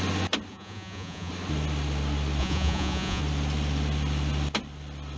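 Drivetrain of a truck on the move, heard from under the chassis: a steady low drone and hum that changes pitch and level abruptly a few times. This is the noise the owner suspects comes from the 4L60E automatic transmission or the transfer case.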